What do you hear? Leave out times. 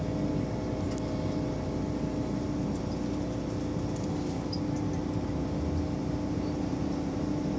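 Steady hum inside an MTR M-Train carriage, its air conditioning and on-board equipment running with a few held low tones, while the train stands at a station.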